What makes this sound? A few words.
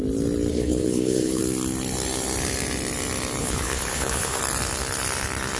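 minibike engine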